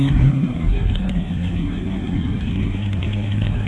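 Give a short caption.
Mitsubishi ASX's engine driven hard, heard from inside the cabin over road and tyre rumble.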